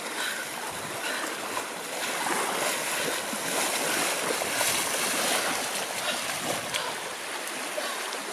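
Steady rush of moving water with a few faint, brief high chirps on top.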